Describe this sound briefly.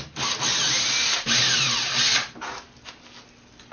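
Cordless drill-driver backing screws out of a hardboard back panel.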